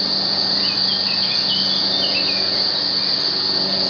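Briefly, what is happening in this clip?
Outdoor woodland ambience.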